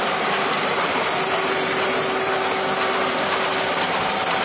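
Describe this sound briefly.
A trommel screen running: the electric drive motor and rotating screen drum make a steady mechanical noise with a constant hum while soil tumbles through and falls out.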